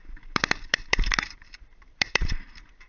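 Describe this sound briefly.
Shotgun shots fired from a goose blind.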